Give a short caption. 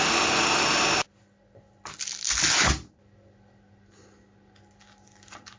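Rotary polisher motor running with a steel part pressed against its spinning sanding disc, a steady grinding hiss.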